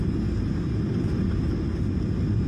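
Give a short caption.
Passenger-cabin noise of a Boeing 737 landing: a steady deep rumble of engines and airflow on final approach, with a faint high whine.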